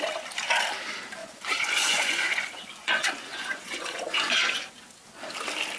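Warm water being poured from a pot into a bucket, in several short pours and splashes.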